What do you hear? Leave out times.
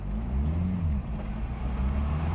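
Road and tyre noise of a car travelling along a highway, with oncoming vehicles rushing past now and then.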